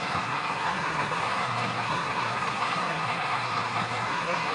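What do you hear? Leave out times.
Traxxas TRX-4M Defender RC crawler's electric motor and geartrain whining steadily as it drives over grass and dirt, the pitch wavering up and down with the throttle. Heard close up from a camera mounted on the truck's body.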